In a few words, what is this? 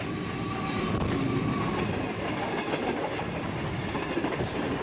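train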